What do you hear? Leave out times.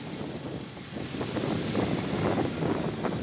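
Wind rushing over the microphone of a moving vehicle, mixed with road traffic and the engines of motorcycles running along the road.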